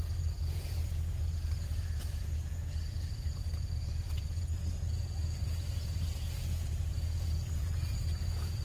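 Insects calling, a high thin buzz repeated in phrases about a second long with short gaps, over a steady low rumble.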